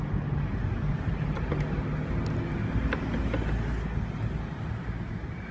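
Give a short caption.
Honda motor scooter's small engine idling steadily, with a few light clicks over it.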